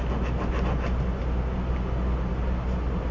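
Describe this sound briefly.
Steady low background hum.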